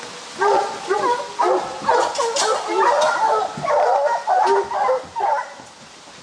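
A pack of English bear hounds baying, several voices overlapping, on a bear that has come down from the tree. The baying dies down about five and a half seconds in.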